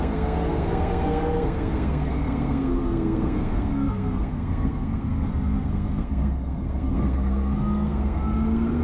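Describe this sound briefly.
Holden Commodore saloon race car's engine, heard from inside the stripped cabin at racing speed. The engine note climbs in pitch several times and drops back between climbs, over steady road and wind noise.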